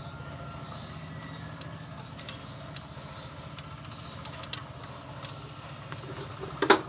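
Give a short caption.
Irregular sharp metallic clicks and taps from hands and tools working parts on a Kubota diesel engine's fuel injection pump.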